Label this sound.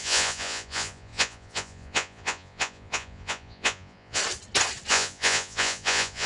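rake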